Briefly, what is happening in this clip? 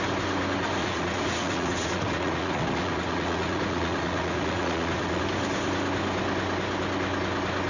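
Rear-loader garbage truck's engine idling steadily while trash cans are tipped into its rear hopper: irregular clatters and knocks.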